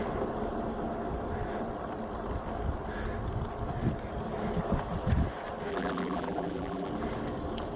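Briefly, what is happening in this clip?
Electric bike riding: a steady hub-motor whine under wind rumble on the microphone.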